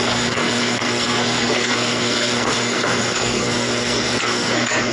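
A rag scrubbing the painted surface of a 1991 Camaro front fender, giving short scrapes and ticks at irregular intervals over a faint steady hum.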